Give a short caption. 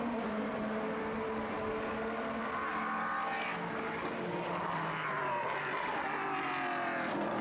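Race car engines at speed.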